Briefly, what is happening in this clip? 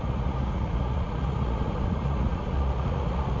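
A 97cc motorbike's engine running at a steady pitch under way, with a low road rumble under it.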